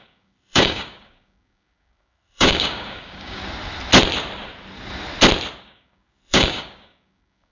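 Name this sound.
rifle gunshots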